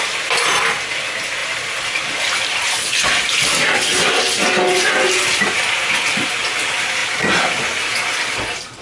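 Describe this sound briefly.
Dishes being washed at a kitchen sink: scattered clinks of dishes and utensils.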